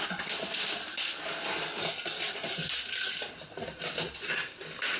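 Soft rustling, crackling and scraping as a root-bound anthurium's root ball and wet potting substrate are worked out of a plastic self-watering pot. The irregular crackles are quiet, with a few sharper clicks near the end.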